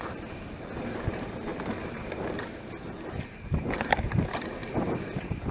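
Mountain bike riding down a dirt singletrack: tyres rolling on the trail and the bike rattling, with louder knocks and clatter over bumps from about three and a half seconds in.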